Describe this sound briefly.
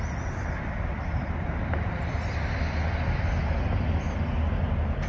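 Steady outdoor background noise: a low rumble with a soft hiss above it, and a few faint, brief high chirps.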